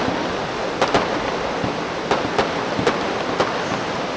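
Fireworks going off: about eight sharp cracks at uneven intervals over a steady rushing noise.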